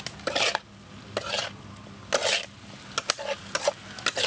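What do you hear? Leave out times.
Vegetables sizzling in a steel wok with occasional pops.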